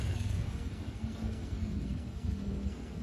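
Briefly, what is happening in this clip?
Small motor scooter engine running close by, its pitch rising and falling over and over as the throttle is opened and eased off.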